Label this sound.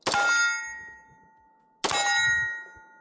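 pistol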